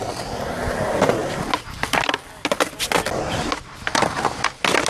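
Skateboard wheels rolling on concrete, then a run of sharp clacks and knocks from skateboards popping and hitting concrete, about a dozen of them from a second in onward.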